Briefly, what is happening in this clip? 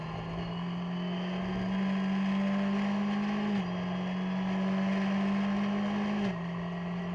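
Onboard sound of a Skip Barber formula race car's 2.0-litre SOHC four-cylinder engine at racing speed.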